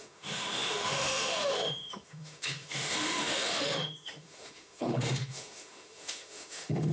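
Workshop handling noise of a plywood board being shifted and scraped on the table saw top, with a few sharp knocks and clicks.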